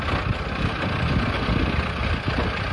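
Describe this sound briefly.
Tractor engine running steadily under load while its rear rotavator tills the weedy soil, a continuous rumble heard from a short distance.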